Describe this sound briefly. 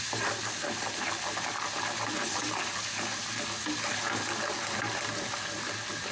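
Butter and cornmeal bubbling and crackling in a metal pan on a gas stove while a wooden spoon stirs and scrapes through it, with scattered small pops and clicks.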